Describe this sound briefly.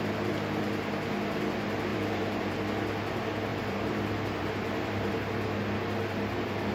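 Steady mechanical hum with an even hiss, the room tone of a garage.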